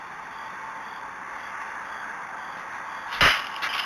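A baseball bat hitting a pitched ball: one sharp crack about three and a half seconds in, over a steady background hiss.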